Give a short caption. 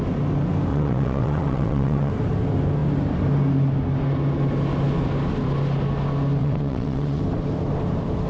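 Twin outboard engines of an Aquila 28 Molokai power catamaran running at high speed, a steady drone whose pitch shifts slightly a few times, with the rush of wind and water spray off the hull.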